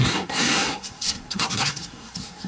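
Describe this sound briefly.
Fine-tip marker drawing and colouring in lines on paper: a series of short, faint strokes across the sheet.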